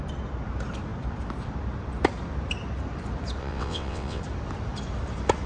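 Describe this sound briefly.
Tennis ball struck by rackets and bouncing on a hard court during a rally.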